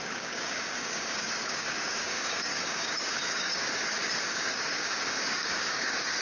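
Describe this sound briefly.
Steady rush of river water flowing over stones.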